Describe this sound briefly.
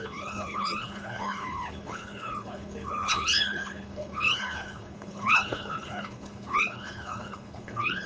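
Newborn Dogue de Bordeaux puppy crying.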